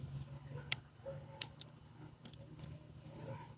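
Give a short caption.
Chickens, with a rooster crowing several times in drawn-out calls and clucking in between. Scattered sharp clicks cut through.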